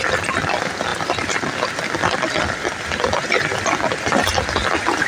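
Rain falling steadily onto standing water on a flooded concrete rooftop: a dense, even patter of small drop hits.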